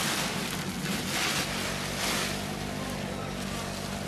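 Nylon paraglider wing fabric rustling as it is handled and folded, in a few short swishes, over a steady low hum.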